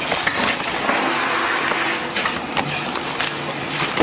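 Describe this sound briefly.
Dense clattering room noise with frequent sharp clicks, from playing cards and card boxes being handled and packed by hand at speed in a busy workroom.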